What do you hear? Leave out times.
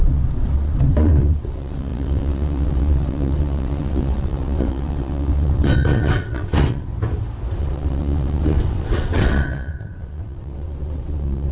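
Steel log-bunk frame being worked on a flatbed trailer's deck.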